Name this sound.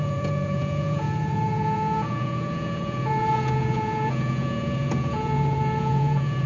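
siren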